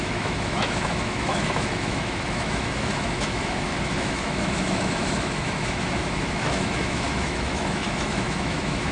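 Steady low rumble of a mobile crane's diesel engine running, with a few faint metallic clicks.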